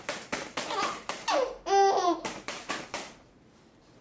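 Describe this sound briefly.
Baby laughing hard, with giggles and belly laughs in three long bouts.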